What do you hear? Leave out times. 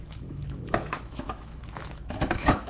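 Handling noise from a cardboard box of foil-wrapped trading card packs being opened and the packs pulled out: a dense run of crinkling and sharp snaps from the wrappers and box.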